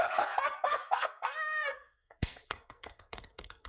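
Channel intro sting: a short vocal phrase ending in a held, drawn-out note, then after a brief gap a sudden thud followed by a run of quick, irregular clicks and taps.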